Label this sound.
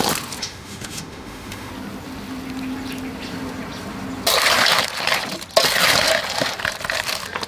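food in bowl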